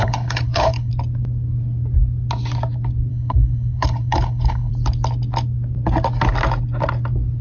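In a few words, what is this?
makeup brushes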